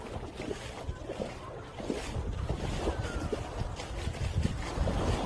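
Wind buffeting a phone's microphone in uneven gusts, over the wash of small waves on a sandy beach.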